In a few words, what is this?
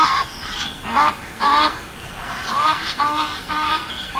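goose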